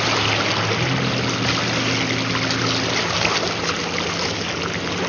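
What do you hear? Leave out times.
Light waves lapping and sloshing against boats, with a steady low hum underneath.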